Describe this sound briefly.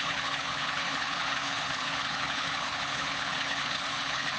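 Claas Consul combine harvester running while it harvests: a steady engine hum under the whir and rush of its cutting and threshing machinery.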